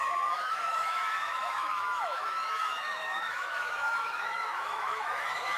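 A crowd of fans screaming: many high-pitched voices in long, overlapping shrieks that go on without a break.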